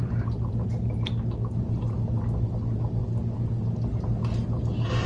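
Braised oxtail and gravy being spooned onto a plate: soft wet squishes and faint clicks of the spoon, with a short swish near the end, over a steady low hum.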